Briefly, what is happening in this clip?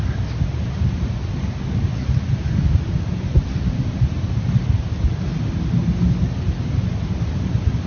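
Wind buffeting the camera microphone.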